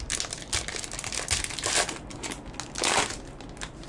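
Trading-card pack wrapper crinkling and tearing as it is opened and the cards are pulled out by gloved hands, with several louder crackles among the rustling.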